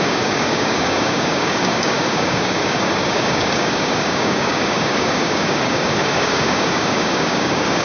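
Steady background hiss, with a few faint light clicks and scrapes from a small knife paring a vegetable held in the hand.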